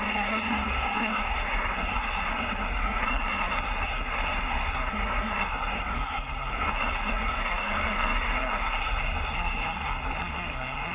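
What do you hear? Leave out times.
Motorcycle engine running steadily at cruising speed, with constant wind and road noise.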